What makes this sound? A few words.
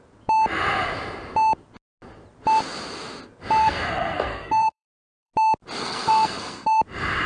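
gasping breath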